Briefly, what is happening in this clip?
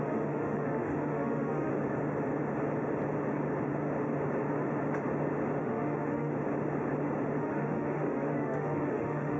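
Steady cabin noise inside an Airbus A320 in flight, heard from a window seat beside the engine.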